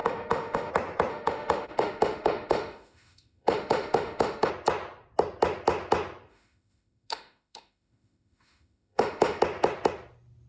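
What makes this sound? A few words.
hammer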